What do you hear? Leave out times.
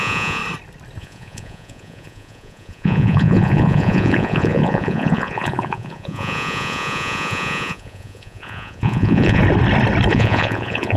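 Scuba diver breathing through a regulator underwater, several breaths in a row. Each breath is a short hissing inhale through the regulator and a longer gurgling rush of exhaled bubbles.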